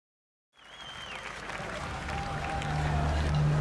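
Live concert sound fading in from silence: faint audience noise with a brief high whistle near the start and a low steady drone from the stage sound system, slowly growing louder.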